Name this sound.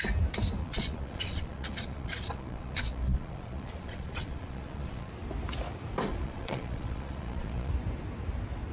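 scrubbing brush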